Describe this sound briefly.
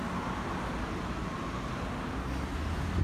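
Road traffic noise from a nearby street.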